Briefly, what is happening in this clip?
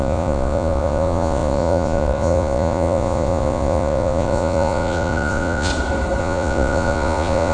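Berlin U-Bahn IK-type small-profile train approaching through the tunnel towards an underground platform.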